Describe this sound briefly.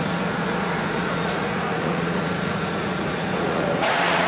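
Large OMEGA spiral dough mixer running with a steady motor hum, its bowl loaded with dough.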